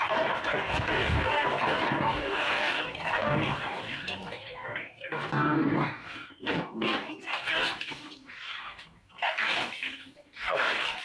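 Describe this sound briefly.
Water splashing and pouring as metal pots are scrubbed and rinsed by hand over a large metal basin, in uneven bursts with short pauses and occasional knocks of metal on metal.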